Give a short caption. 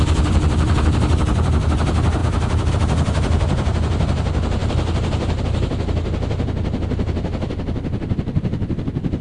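Helicopter flying past, its rotor blades chopping in a rapid, steady beat.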